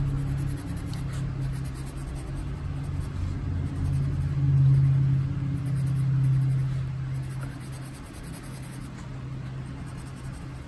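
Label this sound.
coloured pencil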